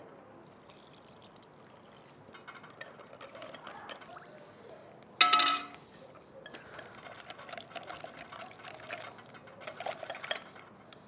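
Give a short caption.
Kitchen sounds of liquid being poured or splashed, with dishes clinking.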